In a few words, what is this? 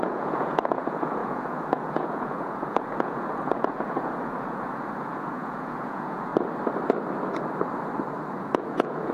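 fireworks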